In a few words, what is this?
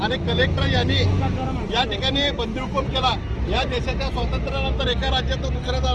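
speech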